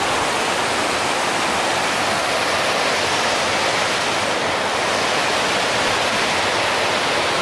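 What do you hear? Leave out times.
Mountain creek rushing over boulders, a steady, unbroken hiss of white water.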